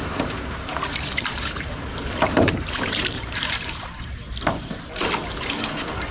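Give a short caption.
A small boat being paddled through dense reeds: paddle strokes in the water and reed stems brushing along the hull, with a few sharp knocks.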